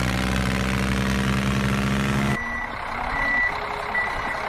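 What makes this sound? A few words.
tractor engine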